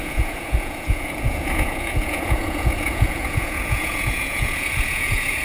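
Skateboard wheels rolling over asphalt: a steady rumble with short low thuds repeating about two to three times a second.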